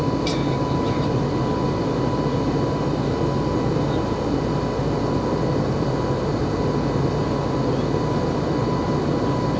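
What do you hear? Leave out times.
Airbus A320neo with CFM LEAP-1A turbofans in flight, heard from inside the cabin.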